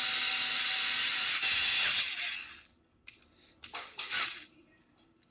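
Electric screwdriver running for about three seconds, with a brief break about one and a half seconds in, driving a screw back into a speaker's metal rear panel. A few light clicks and knocks follow.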